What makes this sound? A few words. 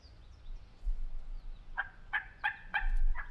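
turkey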